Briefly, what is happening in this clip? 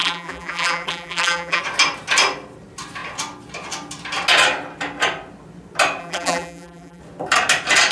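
Steel legs and bolts of a pellet smoker's frame being fitted by hand: a quick, irregular run of metal clinks, knocks and rattles.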